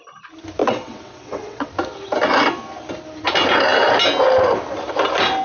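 Hand work on metal and wooden boat parts: scattered clicks and knocks, a longer scraping rasp about halfway through, and a single sharp knock near the end.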